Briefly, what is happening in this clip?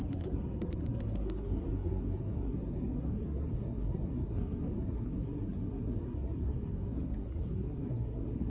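Cabin noise inside an Airbus A321neo rolling on the ground after landing: a steady low rumble of engines, wheels and airframe.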